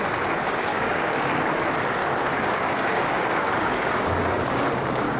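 Steady applause from a group of seated members of parliament, thinning out near the end.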